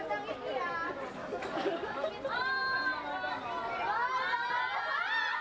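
Several people talking and calling over one another close by: the excited chatter of a small crowd of fans, much of it in high voices, with a few drawn-out calls in the middle.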